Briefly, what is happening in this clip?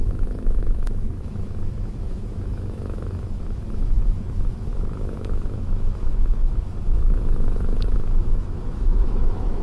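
Domestic cat purring steadily, a low rumble close to the microphone, while it is being stroked: the sign of a relaxed, contented cat.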